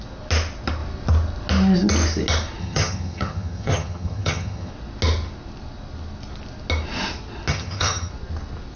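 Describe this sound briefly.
Metal spoon clinking and scraping against a ceramic bowl while stirring and mashing deviled-egg yolk filling.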